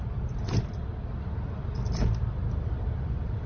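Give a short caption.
Wet laundry being shaken out by hand.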